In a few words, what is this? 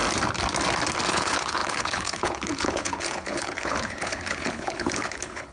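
plastic bag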